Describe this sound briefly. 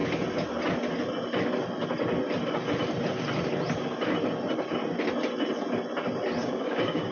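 Metal-working shaper running, its tool bar stroking back and forth inside the bore of a workpiece held on an indexing head to cut internal gear teeth. It makes a steady mechanical clatter with many small clicks.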